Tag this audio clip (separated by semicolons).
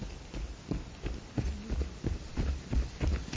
IN; RUNNING; WOODS